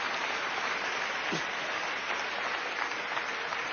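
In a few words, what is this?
applause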